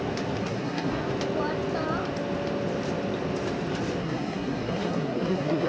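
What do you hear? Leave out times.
JR Hokkaido 789 series electric train running on its terminal approach into Asahikawa, heard from inside the car.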